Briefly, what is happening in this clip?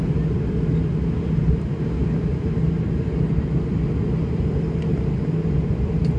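Steady low drone of an airliner cabin in flight: engine and airflow noise, heavy at the low end with an even hum inside it, unchanging throughout.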